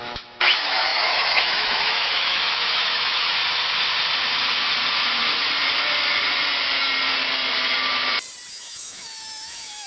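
DeWalt angle grinder grinding a 5160 steel knife blank clamped in a vise: a steady, dense hiss of the wheel on steel starting about half a second in. Near the end it turns quieter, leaving a wavering whine.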